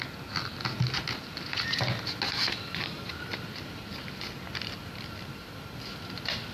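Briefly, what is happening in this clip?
A sheet of paper being folded by hand into a paper airplane: irregular rustling and crinkling, with short sharp taps as folds are pressed and creased against a tabletop.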